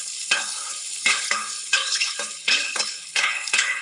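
Steel spoon clinking against a steel plate and kadai as chopped garlic is scraped into hot oil: about ten ringing metal clinks, two or three a second, over the sizzle of frying.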